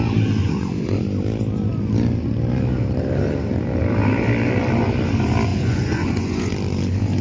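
Several motocross dirt bikes' engines running together as the riders come along the dirt track, their pitch rising and falling with the throttle.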